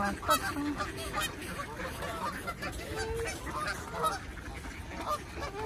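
A large flock of Canada geese honking: many short overlapping calls, busiest in the first second and a half, then scattered honks through the rest.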